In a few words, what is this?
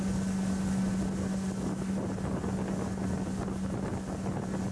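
boat motor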